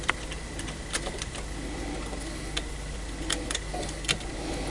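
Scattered light clicks and taps, about seven in five seconds, from things being handled, over a low steady hum.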